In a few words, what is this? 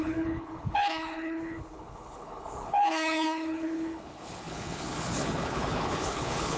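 train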